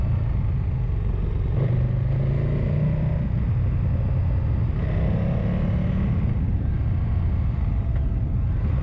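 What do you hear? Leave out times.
Motor vehicle on the move down a mountain pass: a steady loud rush of wind and road noise.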